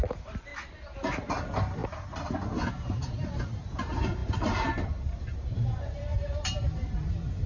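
Brass and steel vessels clinking and knocking against each other as a hammered brass pot is taken off a crowded shelf. The sharpest knock comes about a third of half a second in, and a brief metallic ring follows later.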